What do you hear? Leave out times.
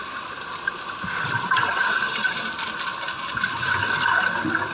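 Scuba regulator exhalation bubbles, heard underwater.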